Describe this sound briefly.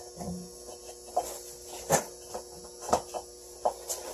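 A steady electrical hum.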